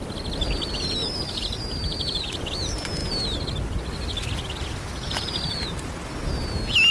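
Snowy owl owlets begging while being fed: repeated thin, high whistling calls that fall in pitch, mixed with rapid peeping, and a louder wavering squeal about six and a half seconds in.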